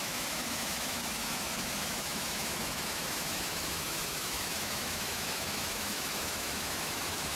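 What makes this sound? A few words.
waterfall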